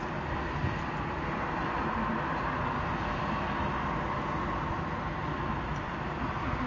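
Steady outdoor background noise: wind buffeting the phone's microphone over the hum of distant road traffic.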